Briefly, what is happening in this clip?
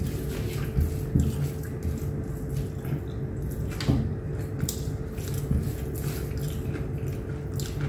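A person eating chicken biryani by hand: wet mouth clicks and chewing, and fingers working rice on a plate, with a few louder knocks against the plate. A steady low hum runs underneath.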